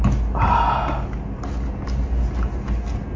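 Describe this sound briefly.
Eating sounds from a man chewing sweet potato slices and handling them on a plate: scattered small clicks.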